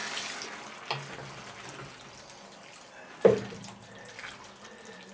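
Broth pouring from a jar into a cast-iron Dutch oven of browned meat, splashing onto the hot food and fading out as the pour ends. A sharp knock comes about three and a half seconds in.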